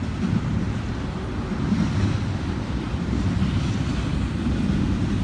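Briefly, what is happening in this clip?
Double-stack container freight train rolling past: a steady rumble of steel wheels on rail.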